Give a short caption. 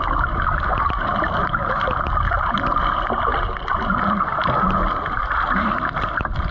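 Underwater sound picked up by a camera beneath the sea.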